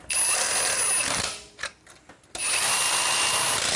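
A power impact wrench spins lug nuts onto the wheel studs in two runs with a high whine, each run a second or so long and ending louder as the nut tightens.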